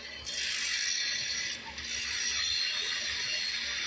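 Rapid mechanical clattering that starts suddenly about half a second in and carries on steadily.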